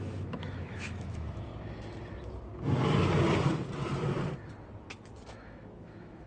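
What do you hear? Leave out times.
Handling noise.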